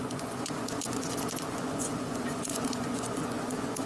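A few faint, scattered clicks from a small precision screwdriver turning a screw in a plastic drone body, over a low steady hum.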